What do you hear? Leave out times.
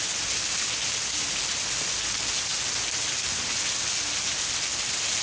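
Steady rain sound, an even hiss with no let-up.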